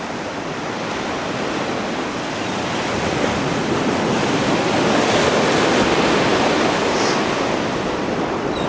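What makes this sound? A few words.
ocean waves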